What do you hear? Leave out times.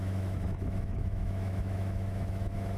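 Motorboat engine running steadily at speed while towing a tube, with wind on the microphone and water rushing past.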